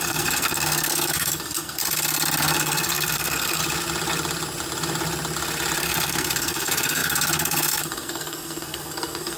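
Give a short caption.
Wood lathe running while a gouge cuts a spinning cherry-burl blank, the cutting hiss coming in surges over the motor hum.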